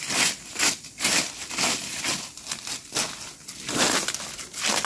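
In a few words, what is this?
plastic bag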